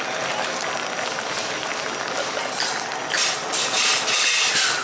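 A pot of fish soup boiling hard on a tabletop burner: a steady bubbling hiss that grows louder in uneven surges over the second half.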